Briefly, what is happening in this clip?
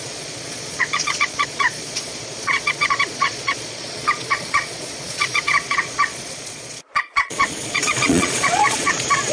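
Chicken clucking in rapid short notes.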